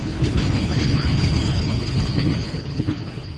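Trivandrum–Chennai Superfast Mail passenger train running away down the track, its wheels rumbling and knocking over the rail joints. The noise fades over the last second or so as the rear coaches recede.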